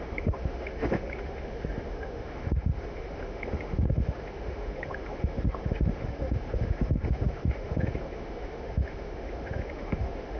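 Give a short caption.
Flowing stream water heard with the microphone underwater: a muffled, steady wash broken by frequent irregular low thuds and gurgles.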